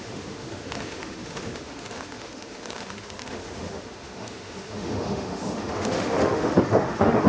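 Steady rain falling, with a roll of thunder that builds about two-thirds of the way through, crackles loudest near the end, then eases off.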